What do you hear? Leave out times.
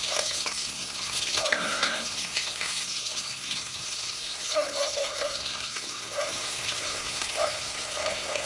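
Floured tilapia frying in hot oil in a wok, a steady sizzle with crackles of spitting oil.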